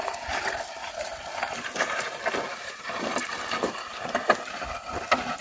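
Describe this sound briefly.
Irregular hoof steps and scraping of a yoked pair of oxen pulling a wooden plough through dry, dusty soil.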